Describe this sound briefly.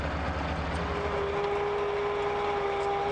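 Diesel engine of a tracked armored vehicle running steadily with a deep hum.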